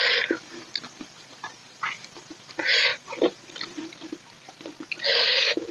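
Close-miked chewing and wet mouth sounds, with fingers squishing dal khichdi and egg curry on a steel plate. Three louder wet squelches are spread through it.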